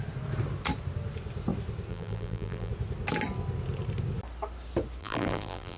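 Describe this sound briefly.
Cleaver chopping raw chicken on a wooden chopping block.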